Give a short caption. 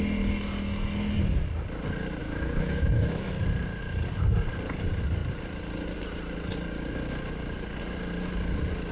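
Honda CRF300L's single-cylinder four-stroke engine running as the bike climbs a rough dirt track, its revs rising and falling as the throttle is worked.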